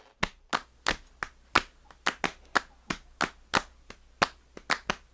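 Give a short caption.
A hammer tapping a steel punch to widen a horseshoe's nail holes.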